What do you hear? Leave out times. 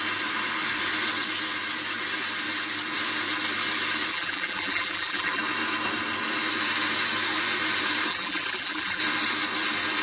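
Motor-driven grinding wheel cutting steel on the teeth of a differential pinion gear, a steady high grinding hiss that holds without a break, part of repairing a broken pinion tooth.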